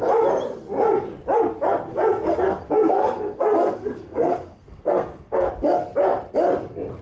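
A dog barking over and over in a steady series, about two to three short barks a second.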